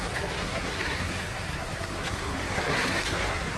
recording with 2 x neumann km184, AB, stereo on 2008.01.12, 01:00 in the morning, low wind, silence
Lapmežciema pagasts, Latvia